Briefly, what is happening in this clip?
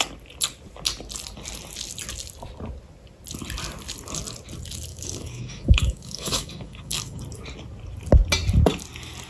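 Close-up chewing and wet mouth sounds of a person eating rice and chole by hand.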